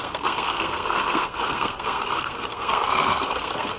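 Crumpled brown packing paper crinkling and rustling continuously as it is pulled and unwound from around a new exhaust pipe.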